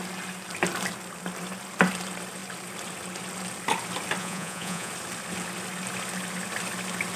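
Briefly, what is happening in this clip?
Turnip-and-mutton curry sizzling and bubbling in oil in a nonstick wok while it is fried down, with a steady hiss under a low steady hum.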